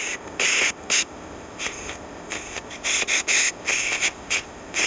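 Spirit-box (ghost box) app on a phone speaker sweeping through static: short, choppy bursts of hiss that cut in and out irregularly, about two a second.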